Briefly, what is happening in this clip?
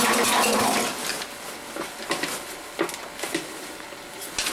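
A 1970 Sears Suburban 12 garden tractor's engine being cranked by its starter in several separate bursts, the engine not catching.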